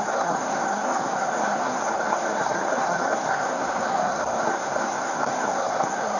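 Steady drone of idling car engines.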